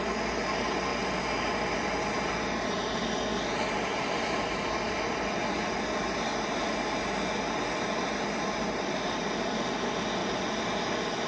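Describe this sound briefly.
Gas torch flame burning with a steady, even hiss as it heats a crucible of sterling silver.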